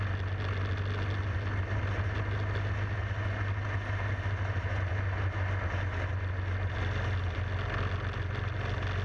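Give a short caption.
Motorcycle engine running at steady highway cruising speed: a constant low drone under a rush of wind over the microphone.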